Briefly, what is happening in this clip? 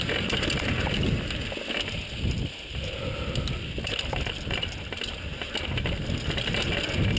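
Wind buffeting the microphone and tyres running over a dirt trail on a mountain-bike descent, with frequent small rattles and clicks from the bike over the bumps.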